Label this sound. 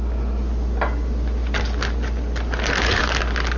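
food handling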